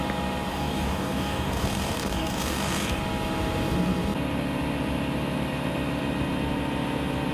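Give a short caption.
Kubota excavator's diesel engine running steadily.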